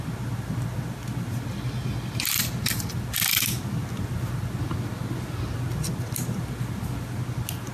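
Handling noise from a metal tactical flashlight stun gun: three short scraping rubs close together about two and a half to three and a half seconds in, then a few faint light clicks near the end.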